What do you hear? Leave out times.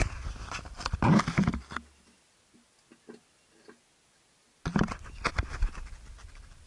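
Footsteps crunching and scraping on loose rock rubble, with stones clicking and clattering underfoot.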